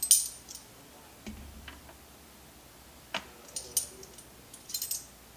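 A handful of scattered light clicks and clinks from a metal tablespoon and an oil bottle handled over a stainless-steel Instant Pot inner pot while cooking oil is measured in.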